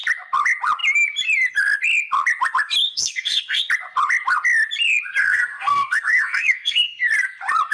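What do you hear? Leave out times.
White-rumped shama singing loudly.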